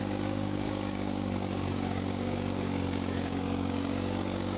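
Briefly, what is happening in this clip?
Modified New Holland tractor's diesel engine running steadily at a low, even speed.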